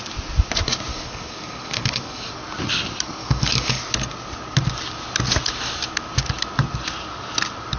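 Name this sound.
handling noise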